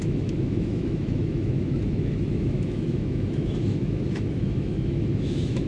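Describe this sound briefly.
Steady cabin noise inside a Boeing 737-800 in flight: a low roar from its CFM56-7B turbofan engines and the airflow over the fuselage. A few faint clicks come through above it.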